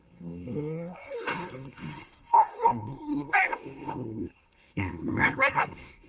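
Leonberger puppies play-wrestling and vocalizing: low growls mixed with high yips and whines that slide up and down in pitch, with short pauses between.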